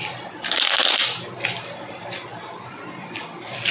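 A deck of message cards riffled in one quick flurry about a second in, followed by a few light clicks and taps as a card is drawn and laid down on the table.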